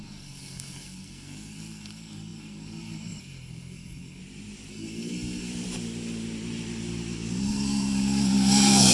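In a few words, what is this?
ATV engine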